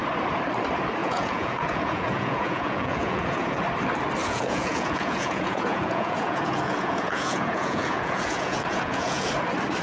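Cardboard packaging of a travel mug being opened and its paper wrapping handled, rustling and crinkling, with several short louder crackles, over a steady background hiss.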